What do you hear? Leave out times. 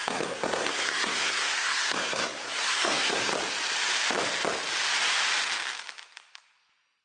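Zena Crackling Willow firework cake firing. A few sharp reports come first.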